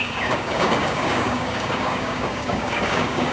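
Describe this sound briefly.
Heavy wheel loader's diesel engine running as it tips a bucket of dark earth into a dump truck.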